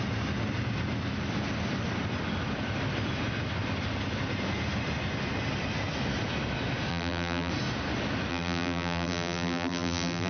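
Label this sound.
freight train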